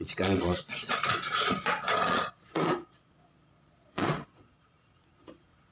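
Mostly a man talking, with cloth rubbing and brief handling knocks as a rag is wiped around the fuel-pump opening of a motorcycle fuel tank; a short sharp knock comes near the middle.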